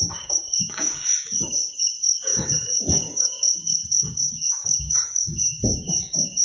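Crickets chirping in a steady, fast pulsing trill, with the soft, regular thuds of footsteps walking close by.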